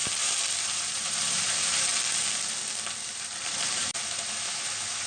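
Onion, chilli and spice-paste base sizzling steadily in oil and water in a metal karahi as it is stirred, with a few faint clicks.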